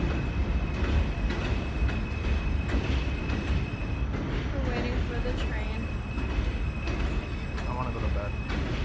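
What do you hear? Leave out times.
Subway train riding along: a steady low rumble with repeated clicks from the wheels on the rails and a steady high-pitched whine.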